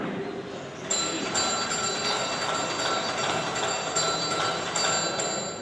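Small brass bell struck over and over by a green-winged macaw, about two rings a second, each ring hanging on as a clear high tone. The macaw is ringing out a count, the answer to the sum 5+8 on the board.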